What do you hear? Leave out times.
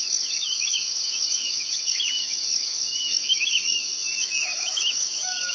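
Insect chorus in open scrubland: a steady, high shrill drone with many short chirps just below it in pitch.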